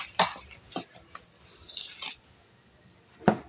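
A hand beating a soft mixture of ghee and powdered sugar against a stainless steel bowl: a few faint, irregular squelching and smearing strokes, the loudest near the end.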